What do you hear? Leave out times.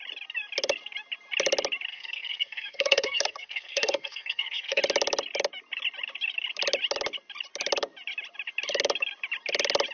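Wooden mallet striking a mortise chisel as it is driven into a hardwood beam to chop a mortise.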